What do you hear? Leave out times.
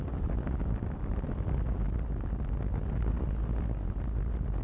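Motorcycle riding at speed: heavy, steady wind rumble buffeting a camera microphone mounted low by the front wheel, with the bike's road and engine noise under it.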